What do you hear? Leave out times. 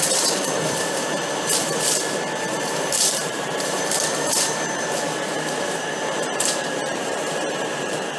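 Tineco PURE ONE S11 cordless vacuum, used as a handheld with its crevice tool, running steadily with a high motor whine while it sucks debris up off carpet; bits of dirt rattle and crackle up the tool in several short bursts.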